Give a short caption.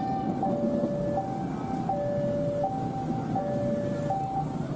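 Diesel locomotive and passenger coaches rolling past, a steady rumble of wheels on rail throughout.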